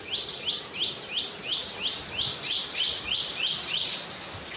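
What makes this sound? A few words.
chirping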